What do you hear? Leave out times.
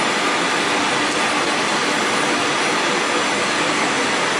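Steady mechanical din of plastic bag production machinery running: a bottom-seal bag making machine and blown-film lines, an even whirring hiss with a few faint steady whines and no pauses.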